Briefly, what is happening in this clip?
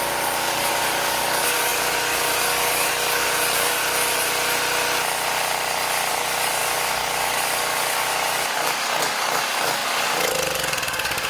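Predator 4000 portable generator's single-cylinder engine running steadily under load on propane fed from gas-grill parts, a smooth, even running note.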